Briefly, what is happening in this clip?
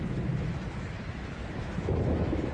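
Heavy rain pouring steadily onto a thatched roof and the ground.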